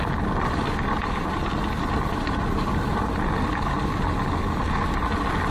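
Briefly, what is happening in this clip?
Steady wind buffeting and road rumble while riding along a paved path, picked up by an action camera's microphone through an open housing, with a faint steady whine underneath.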